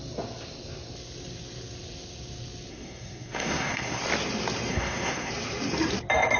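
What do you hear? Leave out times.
Kitchen sounds of coffee being made: liquid poured into a ceramic mug.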